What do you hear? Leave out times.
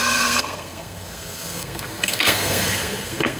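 Woodworking shop sounds in short edited pieces.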